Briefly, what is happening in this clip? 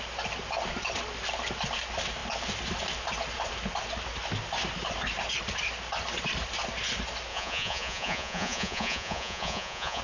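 Four-week-old Siberian husky puppies scrabbling and tumbling about a blanket-covered whelping box: a constant patter of quick taps and scuffs from their paws and claws.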